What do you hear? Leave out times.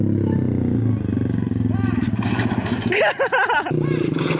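Small race motorcycle's engine idling steadily.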